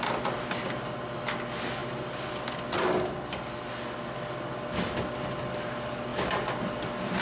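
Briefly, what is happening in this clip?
Frigidaire FHWC253WB2 air conditioner's metal chassis being pushed by hand into its sheet-metal wall sleeve, with scraping slides and scattered clunks.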